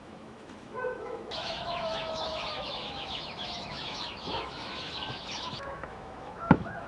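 Small birds chattering in a dense, fast chorus from about one and a half seconds in until six, over lower calls of chickens. Near the end a rooster starts to crow and a few sharp knocks sound.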